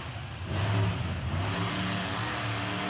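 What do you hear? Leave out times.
Monster truck engines running loud and revving, their pitch rising and falling as the trucks accelerate and ease off across the dirt.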